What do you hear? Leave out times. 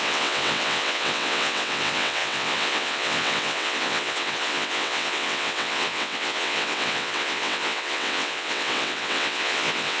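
Heavy rain falling steadily on grass and leaves, an even hiss.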